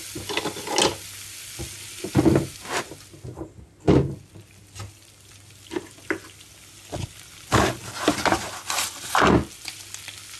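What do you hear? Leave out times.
Irregular clicks, taps and knocks of plastic toy-kitchen pieces being handled.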